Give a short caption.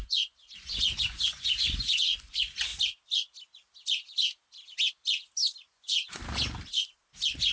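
A flock of house sparrows chirping non-stop, many short rapid chirps overlapping, with several low thuds and rumbles in between.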